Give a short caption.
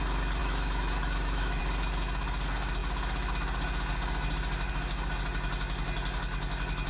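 Neuson BS60Y trench rammer's two-stroke single-cylinder engine running steadily on its freshly rebuilt Bing 33 carburettor.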